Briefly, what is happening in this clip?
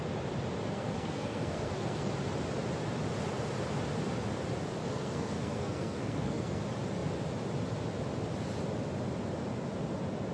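Steady rush of ocean surf breaking on a sandy beach, an even roar of white water with no single wave standing out.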